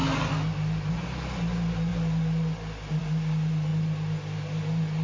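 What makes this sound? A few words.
car engine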